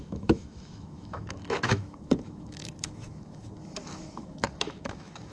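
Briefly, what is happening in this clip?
Irregular knocks, taps and scrapes as gear is handled in a plastic fishing kayak: a phone and a plastic fish-measuring board being picked up, set down and moved.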